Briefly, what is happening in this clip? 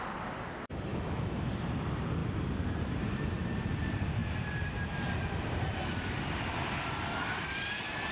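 Emirates Airbus A380 jet engines passing low overhead on final approach with the gear down: a loud, rushing jet roar with whining tones that glide in pitch.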